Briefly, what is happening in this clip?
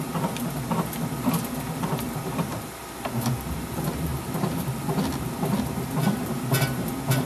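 A 2024 DeMarini Voodoo One BBCOR bat turning under pressure between the rollers of a bat rolling machine during heat rolling: a steady rumble with many small clicks and ticks.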